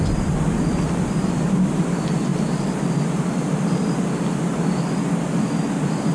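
Insects chirping: short, high chirps, about two a second, over a faint steady low hum.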